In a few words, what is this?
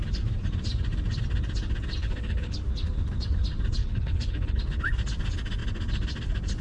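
dog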